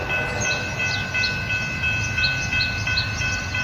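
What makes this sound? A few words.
train horn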